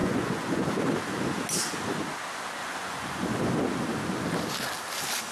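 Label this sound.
golf shot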